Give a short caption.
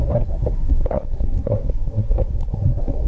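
Muffled underwater rumble from a waterproof camcorder's microphone submerged in a pond, with scattered short clicks and taps from the camera being handled.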